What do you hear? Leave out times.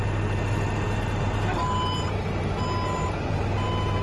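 Versalift VO270 forestry truck's engine running steadily with the hydraulic PTO engaged while the outriggers are raised. A warning alarm beeps regularly in two runs.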